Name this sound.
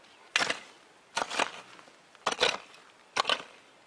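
hoe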